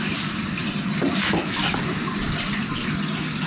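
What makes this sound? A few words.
bowls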